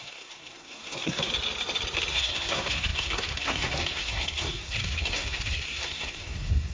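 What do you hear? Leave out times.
Cordless angle grinder grinding into a rusted-out rocker panel, its pitch wavering under load.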